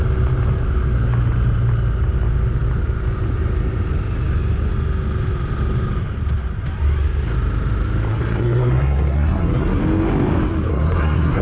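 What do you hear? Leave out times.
Motorcycle riding at a steady pace, its engine running over wind and road rumble.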